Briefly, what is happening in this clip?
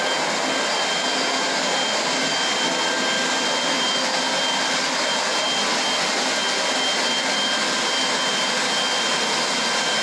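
Electric blower running steadily: a constant rush of air with a faint high whine.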